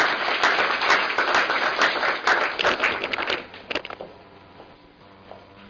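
Small audience applauding: dense, irregular clapping that dies away a little over halfway through, leaving a few scattered taps.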